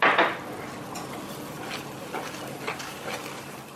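Water bubbling in a stainless steel pot with an egg poaching in it, with one loud sharp knock about a quarter of a second in and a few faint ticks later.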